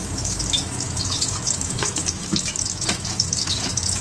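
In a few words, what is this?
sizzling oil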